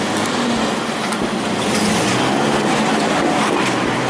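Hanshin 8000-series electric train approaching slowly head-on, its running gear giving a steady low hum with some rising and falling tones about two to three seconds in.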